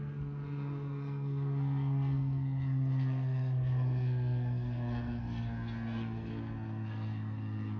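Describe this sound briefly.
Aircraft passing overhead.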